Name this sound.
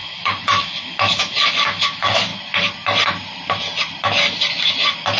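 wooden spoon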